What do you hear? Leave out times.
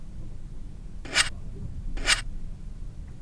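Five short, sharp scratchy swishes, unevenly spaced, over a low steady rumble.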